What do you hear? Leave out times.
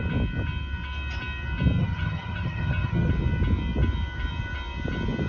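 Railroad crossing bells ringing steadily over the low rumble of a long intermodal freight train that has just passed.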